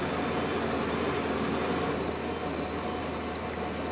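Steady engine and road noise heard from inside a van's cab while driving on a snow-covered road. The sound eases a little about two seconds in.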